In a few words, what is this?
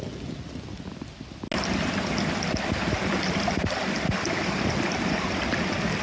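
creek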